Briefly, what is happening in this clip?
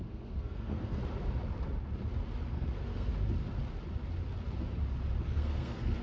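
Heavy rain falling on the roof and windscreen of a Maruti Suzuki WagonR, heard from inside the cabin, with a steady low rumble as the car moves along a waterlogged road.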